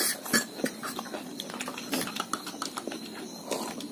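Eating sounds close to the microphone: chewing and mouth smacks, with light clicks of a metal fork against a plate of rice.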